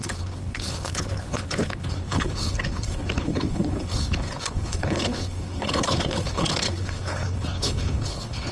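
Irregular metallic clicks and rattles, with a denser stretch about five and a half seconds in, as a small boat with an outboard motor is eased down a launch ramp into the water. A steady low hum runs underneath.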